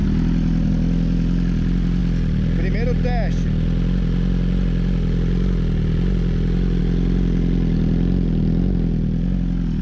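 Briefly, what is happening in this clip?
2020 BMW S1000RR inline-four engine running in neutral through a Jeskap full titanium race exhaust with its dB killer removed, held at steady revs for a static noise measurement.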